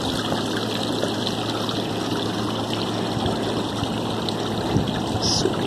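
Water splashing steadily down a small rock waterfall into a garden pond, driven by a 12 V 500 GPH bilge pump. It runs at strong flow with plenty of splash.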